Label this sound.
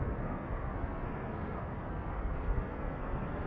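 surf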